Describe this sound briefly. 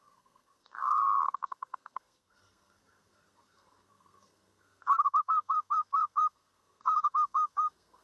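Zebra dove (perkutut, merbuk) cooing.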